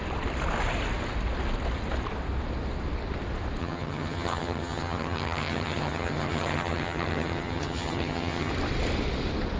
頭城鎮大里里, Yilan County - seashores
The sound of the sea seashores, Sound of the waves, Very hot weather
Sony PCM D50+ Soundman OKM II
Toucheng Township, Yilan County, Taiwan, 21 July